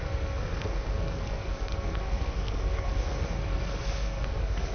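Steady low rumble of a moving passenger train heard from inside the carriage, with a faint steady hum and a few light clicks.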